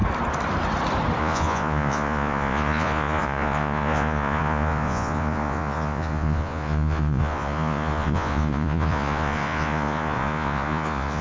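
Steady low background hum of an outdoor night scene, with two short clusters of low thumps about seven and eight and a half seconds in.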